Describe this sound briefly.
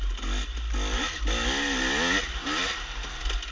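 KTM enduro dirt bike engine, revved up and down again and again as the rider works the throttle through tight trail corners. Wind buffets the on-board camera microphone.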